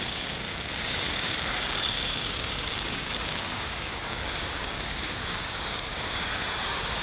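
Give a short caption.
Falcon 9 first stage with nine Merlin 1D engines, running steadily as the rocket climbs: a continuous, even rushing noise with no breaks. Stage 1 propulsion is nominal.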